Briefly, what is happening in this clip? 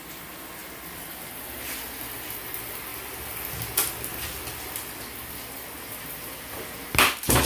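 An iguana's claws scrabbling and scraping on a bathtub's hard surface in a panicked scramble.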